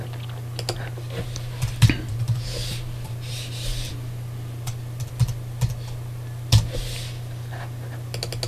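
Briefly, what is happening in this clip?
Computer keyboard typing and clicking in short scattered runs, faint, over a steady low hum.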